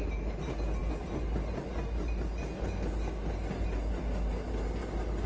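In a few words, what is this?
passing train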